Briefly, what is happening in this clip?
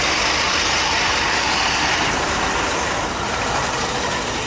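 Fire truck's diesel engine running steadily just after starting, loud.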